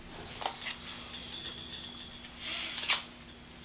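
Tarot cards being handled on a cloth-covered table: faint soft sliding and rustling of the cards, with a sharper click about three seconds in as the deck is picked up.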